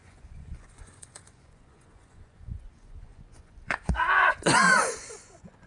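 A bat cracks against a tossed rock about three and a half seconds in, followed at once by a person's loud shout lasting about a second and a half. Faint clicks of the bat and rock being handled come before it.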